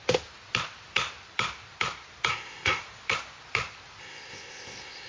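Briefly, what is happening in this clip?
A knife, an Esee Laser Strike, being batoned through a log on a stump: a baton knocks sharply on the blade's spine. There is one strike.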